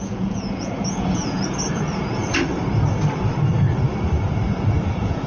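Electric tram moving off from a stop: a low rumble of its motors and wheels on the rails that grows stronger, with high wavering squeals in the first two seconds and a single sharp click about two and a half seconds in.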